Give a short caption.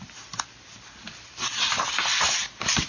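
A page of a picture book being turned by hand. A few light clicks and taps.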